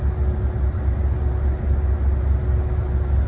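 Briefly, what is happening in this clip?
Inside a coach bus cruising at highway speed: a steady low rumble of engine and road noise with a faint steady hum above it.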